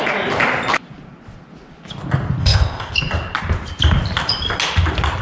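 Table tennis rally: the plastic ball clicking sharply off bats and table, with players' footsteps thudding on the sports-hall floor, echoing in the hall. The clicks stop for about a second, half a second in, then resume in quick succession.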